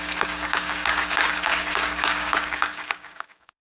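Small audience applauding, with one nearby pair of hands clapping sharply at about three claps a second above the rest; the applause fades and stops about three seconds in.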